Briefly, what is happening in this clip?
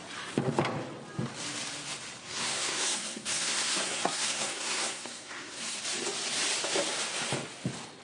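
Plastic wrapping crinkling and rustling, with cardboard box handling, as a packed saw is lifted out and unwrapped; a few sharp knocks.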